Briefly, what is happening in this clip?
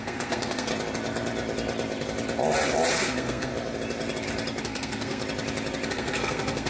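Engine idling steadily with a fast even pulse.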